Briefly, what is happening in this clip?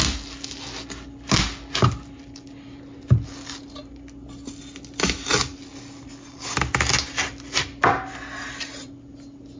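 Large kitchen knife cutting through a whole watermelon on a wooden cutting board: about a dozen irregular sharp knocks and thuds as the blade works through the rind and strikes the board.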